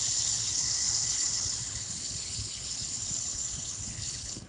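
Fidget spinner spinning between the fingers, its bearing giving a steady high-pitched whir that is not silent. The whir weakens and stops near the end.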